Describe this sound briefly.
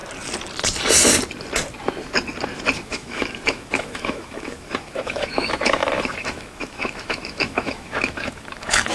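Close-miked biting and chewing of a grilled Hungarian sausage and rice, heard as a steady run of sharp mouth clicks and crunches.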